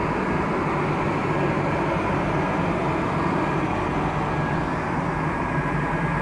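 Electric air blower running steadily, inflating the PVC inflatable water slide: a constant rushing drone with a low hum.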